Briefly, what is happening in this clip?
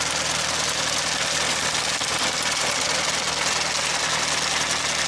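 A John Deere 1025R subcompact tractor's diesel engine running steadily under load while its Maschio sickle bar mower cuts tall grass and brush, a steady engine hum with a dense mechanical rattle over it.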